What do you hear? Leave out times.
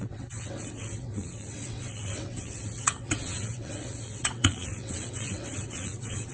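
Pizza dough being worked by hand on a countertop: scattered light knocks and taps.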